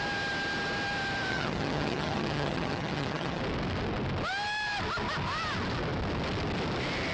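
Riding the California Screamin' steel roller coaster: loud, steady rush of wind on the microphone over the train's rumble on the track. Riders scream over it: one long held scream at the start, and another rising scream followed by short whoops about halfway through.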